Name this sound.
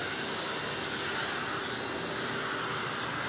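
vacuum cleaner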